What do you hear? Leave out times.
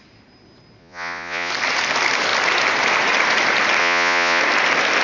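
A church congregation applauding: a low, quiet stretch with faint clicks.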